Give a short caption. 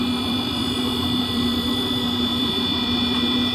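Hard disk drive of an iMac G3 spinning up at power-on.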